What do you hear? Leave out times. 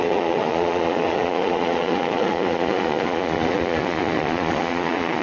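Nagoya Municipal Subway Tsurumai Line train pulling out: its motors whine, rising in pitch as it accelerates over the rumble of wheels on rail. The noise builds.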